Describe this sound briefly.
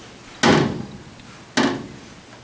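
Handling noises on a pickup truck bed.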